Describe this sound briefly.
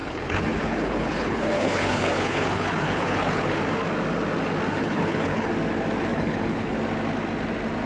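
Yanmar AW82GV rice combine harvester running steadily, engine and machinery together.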